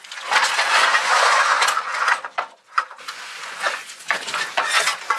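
Hands working on the floor of a green wire-mesh box trap for lynx as it is set: a scraping, rustling noise for about two seconds starting about half a second in, then scattered light clicks and knocks from the trap's metal mesh and frame.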